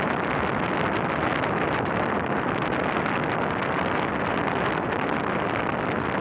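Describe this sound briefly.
Air-conditioner unit running with its fan blowing: a loud, steady rush of air.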